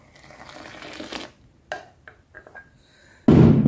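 Liquid laundry soap being poured from a plastic jug into a basin of thick foam: a faint soft pour with a few small clicks, then a sudden loud bump near the end.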